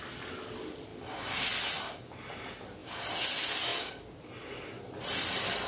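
Three breathy puffs of air blown out by a person, each about a second long and a couple of seconds apart, swelling and fading gently.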